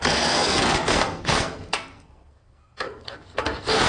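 Cordless impact driver running bolts into a door-brace mount at the car's door striker, in two long bursts with about a second's pause between them.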